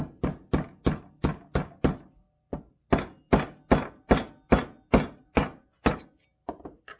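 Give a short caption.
Rubber mallet tapping on a steel screwdriver against a sawmill's centrifugal clutch assembly while a clutch spring is worked back into place.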